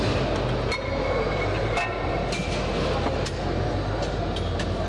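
Eleiko competition weight plates being loaded onto a barbell sleeve: sharp metal clanks with short ringing as the plates knock into place, the loudest about one and two seconds in, over a steady hall hum.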